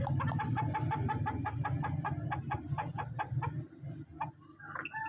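Aseel rooster clucking in a fast, even run of short notes, about six or seven a second, over a low steady hum. The clucking stops about four seconds in, and a longer drawn-out call, the start of a crow, begins near the end.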